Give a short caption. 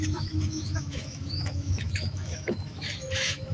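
Rustling of leafy stems and crunchy chewing as goats feed on fresh greens, with scattered clicks and a few short, high chirps.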